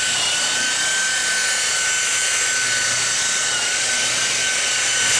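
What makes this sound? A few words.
machine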